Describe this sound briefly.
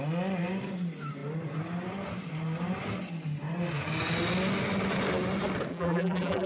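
Drift car doing smoky donuts.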